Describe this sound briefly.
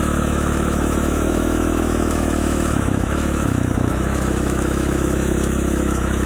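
Dirt bike engine running while riding, its pitch stepping up and down with throttle and gear changes, over a steady rushing noise.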